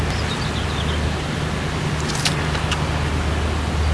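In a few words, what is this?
ship engine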